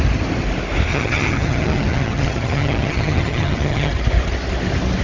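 Steady rain falling at night, an even hiss with a low rumble underneath.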